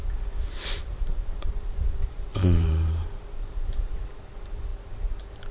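Computer mouse clicking a scattered handful of times while dragging and setting controls, over a faint steady hum. A short wordless voiced murmur, falling in pitch, comes about two seconds in.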